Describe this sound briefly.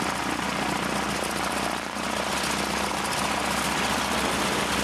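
Grumman G-164 Ag-Cat biplane's piston engine and propeller running at display power in flight, a steady droning hum.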